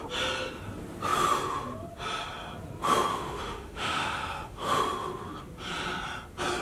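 A person gasping for breath, with heavy breaths in and out about once a second.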